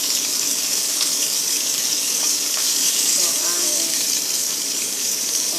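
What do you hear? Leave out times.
Whole capelin frying in hot oil in a pan, a steady sizzle.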